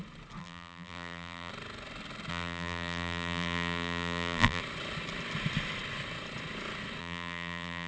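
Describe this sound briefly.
Dirt bike engine running while riding a rough dirt track, with a noisy rush over it. Sharp knocks come every now and then, the loudest one late on.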